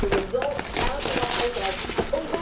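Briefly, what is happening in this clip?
Plastic and foil wrappers crinkling, with scattered short clicks and crackles, as trading cards in a plastic top loader and foil card packs are handled. Faint voices run underneath.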